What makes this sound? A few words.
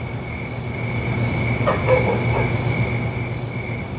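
cricket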